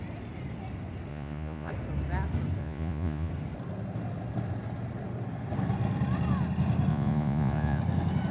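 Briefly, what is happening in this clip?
Classic cars driving slowly past one after another, their engines and exhausts running at low speed.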